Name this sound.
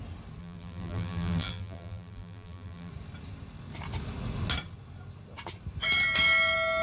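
hammer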